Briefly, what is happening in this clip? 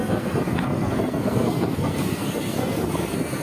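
Wind buffeting the microphone of a moving motorbike, a steady loud rumble with the bike's running and road noise under it.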